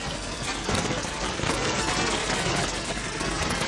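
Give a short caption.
Steady hiss-like noise of a crowded room with scattered sharp clicks, such as camera shutters at a photo call.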